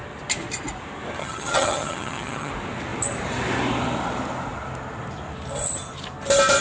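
Street traffic: a vehicle's noise swells to a peak about midway and fades again, with a few sharp clicks and knocks, the last of them close together near the end.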